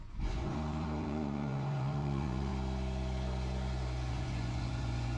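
BMW F30 335i's turbocharged N55 inline-six, running through a catless downpipe, cranked by the starter and catching within about half a second. It flares to a high idle that eases down and settles into a steady idle about three and a half seconds in, heard from the driver's seat.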